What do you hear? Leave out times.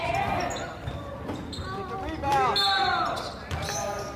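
Basketball bouncing on a hardwood gym floor during play, a string of short sharp knocks through the whole stretch.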